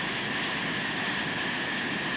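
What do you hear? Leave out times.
Norfolk & Western steam train passing.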